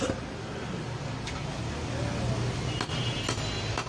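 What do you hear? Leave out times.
A butcher's knife chopping goat meat on a wooden log chopping block.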